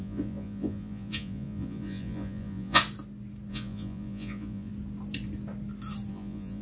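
Teeth biting and crunching into a frozen watermelon ice pop, with wet mouth sounds: a handful of sharp cracks and clicks, the loudest about two and a half seconds in, over a low steady hum.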